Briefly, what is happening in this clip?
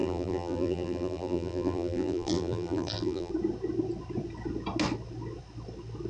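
Fidget spinner whirring on its bearing as it spins flat on a hard surface, slowly losing speed and getting quieter.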